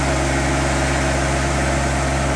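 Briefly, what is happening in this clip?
Compact tractor engine running steadily at an even speed as the tractor slowly reverses with a heavy load raised in its front loader.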